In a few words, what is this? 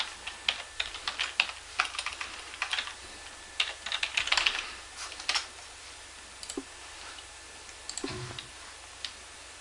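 keyboard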